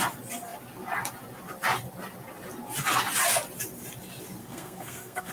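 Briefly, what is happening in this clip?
Scissors cutting through a paper print by hand, in short, irregular snips with pauses between them.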